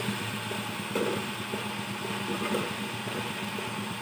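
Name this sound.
spatula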